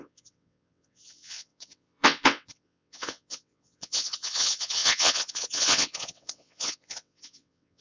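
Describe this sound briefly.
Trading card pack wrapper being torn open and crinkled as cards are handled, with scattered short rustles.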